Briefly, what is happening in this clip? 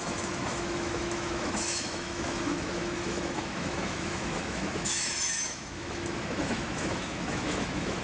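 Freight cars of a long train, boxcars and Tropicana juice cars, rolling steadily past with a continuous rumble and rattle of wheels on rail. Brief high-pitched wheel squeals come several times.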